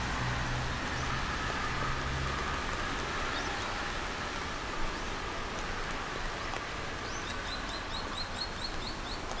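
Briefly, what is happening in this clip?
Steady rain falling on a park, with road traffic rumbling and tyres hissing on the wet road close by. A bird gives a short run of quick chirps late on.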